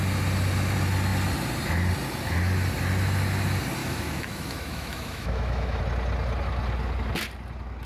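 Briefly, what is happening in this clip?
MAN 19.414 tractor unit's diesel engine running at idle.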